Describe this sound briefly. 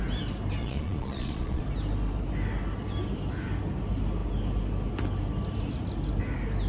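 Crows cawing again and again, with other birds chirping.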